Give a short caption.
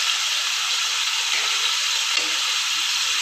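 Mixed vegetables sizzling as they fry in oil and masala in a pot, with a spoon stirring freshly added shredded cabbage into them.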